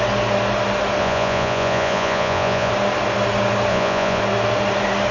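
Steady electrical hum and fan-like whir from machines running in the room, with several constant tones over an even hiss.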